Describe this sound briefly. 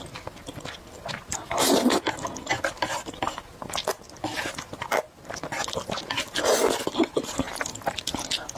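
Close-miked slurping and chewing of spicy instant noodles in thick, sticky sauce.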